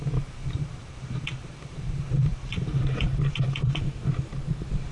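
Sharp clicks from airsoft play: a scattered few, then a quick run of about five within a second past the middle, over a steady low rumble.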